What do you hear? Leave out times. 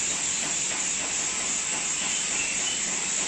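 Steady outdoor insect chorus: a continuous high chirring over a soft, even hiss, with a few faint short chirps.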